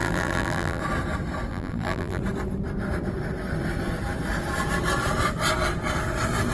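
Steel putty knife blade scraping as it is drawn along drywall and across a metal drywall corner bead, with a few light clicks. The knife is checking for high spots where the bead sticks up off the wall.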